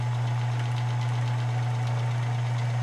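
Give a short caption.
Union Special 39200 AE industrial overlock sewing machine running steadily while stitching an overlock edge on fabric: a strong steady low motor hum under a fast, fine clatter of the needle and loopers.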